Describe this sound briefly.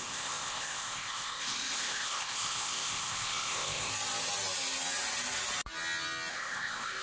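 Handheld angle grinder grinding rusty sheet steel on a car body's inner rocker panel.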